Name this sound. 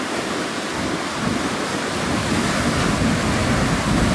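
ocean waves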